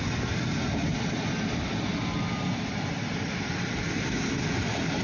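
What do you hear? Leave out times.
Locomotive-hauled passenger coaches rolling past along the platform track: a steady rumble and hiss of wheels on rail that slowly grows louder.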